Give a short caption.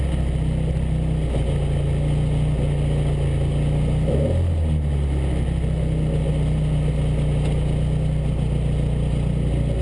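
Slalom car engine idling steadily, with four brief throttle blips that raise the pitch and drop straight back.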